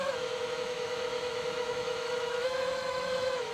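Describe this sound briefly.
Electric motor and propeller of a radio-controlled FPV aircraft whining steadily in flight. The pitch steps up and down several times as the throttle changes.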